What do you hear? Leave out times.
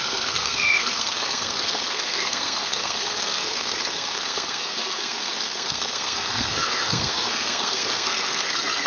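Stream water splashing and trickling steadily over stones in a small cascade.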